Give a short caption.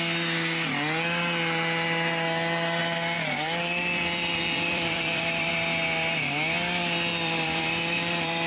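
Stihl MS 881, a large 121.6 cc two-stroke chainsaw, running flat out through mahogany wood.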